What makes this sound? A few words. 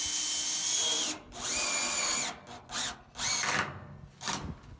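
cordless drill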